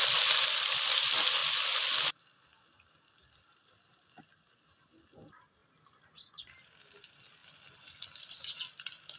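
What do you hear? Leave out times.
A metal ladle stirring and clinking in an aluminium pot of sliced onions frying in oil, with many quick knocks.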